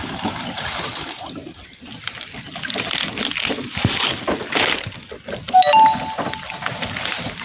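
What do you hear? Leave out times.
Dry palm fronds rustling and crackling as a wire-mesh fish trap is uncovered and pulled from shallow swamp water.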